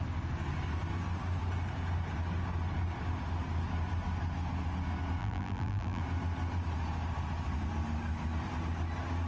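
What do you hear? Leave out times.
Heavy diesel engine of earthmoving machinery running steadily with a deep, even rumble.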